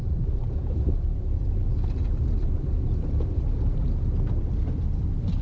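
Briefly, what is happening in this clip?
Wind buffeting the microphone on a small boat at sea: a steady low rumble.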